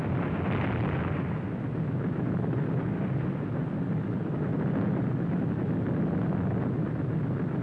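Continuous low rumbling roar of an atomic bomb explosion on an old documentary film soundtrack, dull and without highs, holding at a steady loud level.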